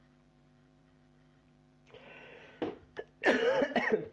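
Steady low electrical hum. About two seconds in comes a breathy noise, then two small clicks as plastic figure parts are handled, and then a short, loud vocal noise from a man that is not words.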